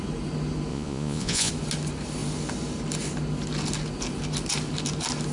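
A handful of sharp little clicks of wet rough opal pieces knocking against each other as they are handled and picked through, the loudest about one and a half seconds in, over a steady low hum.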